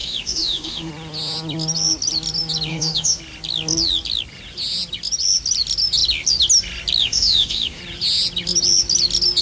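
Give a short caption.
Many birds chirping in quick, falling notes, fading in and growing steadily louder.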